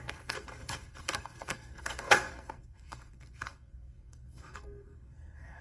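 A deck of tarot cards being shuffled in the hands: a run of quick, soft card flicks with one sharper snap about two seconds in, then it goes much quieter.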